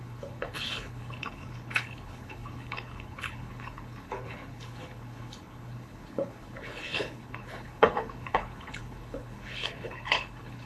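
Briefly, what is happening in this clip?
A person eating a soupy stew with a spoon close to the microphone: chewing and mouth smacks with scattered small clicks of the spoon, over a steady low hum.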